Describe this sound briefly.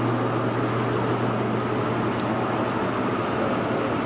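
Large Stanko engine lathe running steadily: an even mechanical hum of motor and gearing with a constant low drone.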